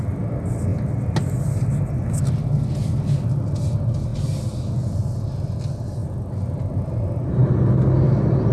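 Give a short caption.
Car cabin noise while driving.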